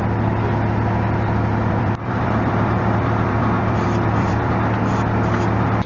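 URB-2A2 hydraulic drilling rig running under test as its drill rod turns in the hole: a steady engine and hydraulic drive drone with a constant hum. The drone breaks off abruptly about two seconds in, resumes, and changes again near the end.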